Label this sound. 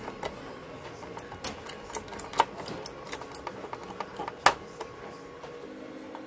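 circuit board handling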